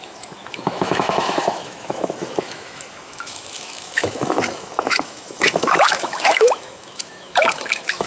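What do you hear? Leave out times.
Irregular splashes, rustles and knocks of fishing with a spinning rod.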